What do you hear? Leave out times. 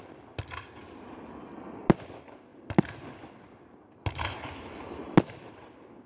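Fireworks going off in quick succession.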